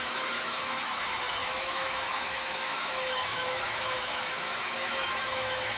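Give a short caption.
Continuous sanding of a faux-marble wall finish with very fine 3000-grit sandpaper, polishing it toward a mirror shine. A steady rubbing hiss with a faint even hum underneath.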